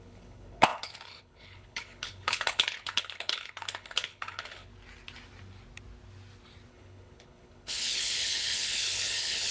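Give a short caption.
Aerosol spray paint from a Dupli-Color Perfect Match rattle can.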